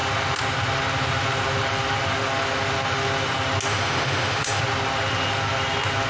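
Four short, sharp clicks, spread over several seconds, as the keyboard of an Asus X540U laptop is prised up out of its top case, over a steady hum.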